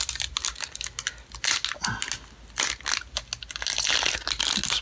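Foil trading-card pack wrapper crinkling and tearing as it is opened and handled, in scattered sharp crackles, with a denser run of crinkling near the end.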